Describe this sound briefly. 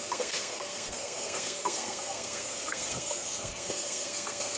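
Water lapping and sloshing against the hull of a small fishing boat, with small irregular splashes over a steady hiss and a faint steady hum.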